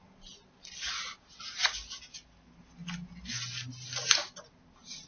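Sheets of paper being handled and shuffled, rustling in several short, scratchy bursts.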